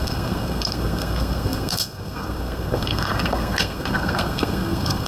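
Small hard-plastic Playmobil toy parts clicking and tapping as a hanger and rod are fitted into a toy clothes rack. The clicks are scattered, and the loudest are a double click about one and a half seconds in and a single sharp click about two seconds later.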